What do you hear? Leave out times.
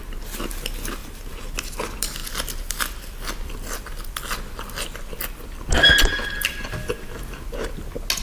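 A person eating close to the microphone: chewing and smacking mouthfuls of borscht and bread, with slurps from a spoon.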